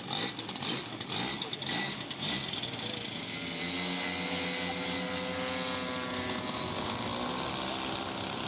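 Twin engines of a large radio-controlled scale model of an Airspeed Envoy running, at first unevenly, then from about three and a half seconds in as a steady, higher engine note as the model takes off.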